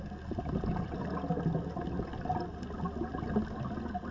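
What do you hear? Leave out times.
Underwater scuba ambience.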